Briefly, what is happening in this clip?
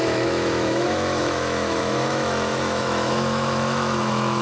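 Pulling pickup truck's engine at full throttle dragging a weight-transfer sled.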